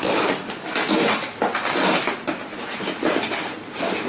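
A cardboard box and its straps being handled in a hard plastic carrying case: four or five short scraping, rustling sounds about a second apart as the box is freed and lifted.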